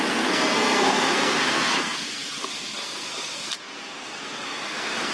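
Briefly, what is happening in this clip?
Steady rushing outdoor ambient noise.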